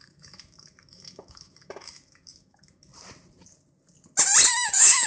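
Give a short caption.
Squeaker in a plush dog toy squeaking over and over as a dog chews it, in quick runs of squeaks.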